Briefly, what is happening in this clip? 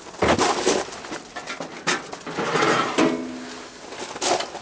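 Camping gear being handled and set down: a run of irregular clinks and knocks of hard items against each other.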